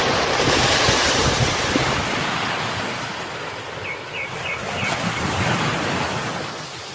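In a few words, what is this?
waterfall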